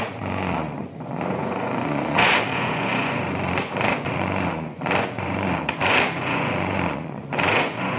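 Daihatsu Gran Max 1.5-litre DOHC VVT-i four-cylinder engine running through a newly fitted racing full-system exhaust with a 4-3-2 header, a deep wavering exhaust note meant to sound like a Harley. Short, brighter bursts come every one to two seconds.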